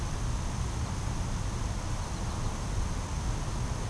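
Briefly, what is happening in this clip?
Outdoor ambience: a steady low rumble of wind on the microphone, with a faint steady high insect drone and a few faint short chirps.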